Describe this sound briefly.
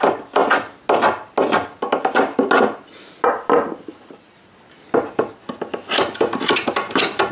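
Hand plane shaving down an oak patch set into a tabletop edge, in quick short strokes with a couple of brief pauses.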